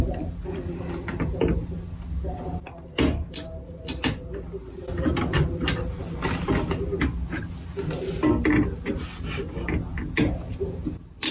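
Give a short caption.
Irregular sharp plastic clicks and knocks from an Intel stock CPU cooler's push-pin fasteners being twisted to release, with light handling rustle between them.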